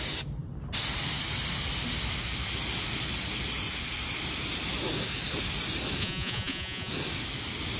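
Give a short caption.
Compressed-air paint spray gun hissing steadily as primer is sprayed onto body panels.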